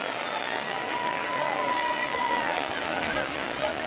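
Parade crowd talking and chattering, with many voices overlapping. A single high note is held steadily for about two and a half seconds in the middle.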